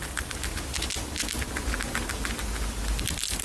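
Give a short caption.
Dwarf hamster nibbling a Cheerio held in its paws.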